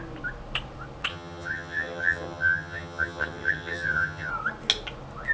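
Male budgerigar chattering at its mirror reflection: a run of short whistled chirps, two or three a second, some dipping and rising in pitch, with a few sharp clicks among them.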